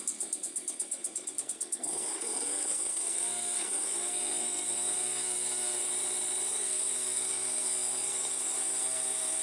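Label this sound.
leaf blower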